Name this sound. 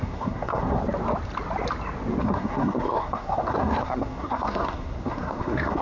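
wading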